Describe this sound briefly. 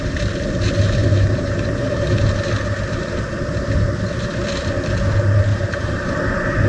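Steady wind noise buffeting a tornado probe's microphone: a low rumble that swells and fades, with faint scattered ticks of rain.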